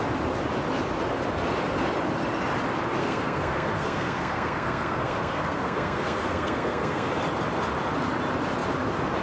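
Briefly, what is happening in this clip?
Norfolk Southern freight train's cars rolling past close by: a steady rumble of steel wheels on the rails.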